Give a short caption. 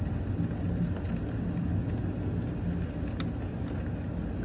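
Steady rain in a thunderstorm over a low continuous rumble, with a couple of faint ticks of drops.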